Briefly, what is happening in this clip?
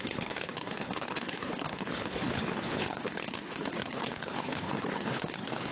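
Aerial firework shells bursting in a dense, continuous barrage: rapid overlapping bangs and reports with no pause.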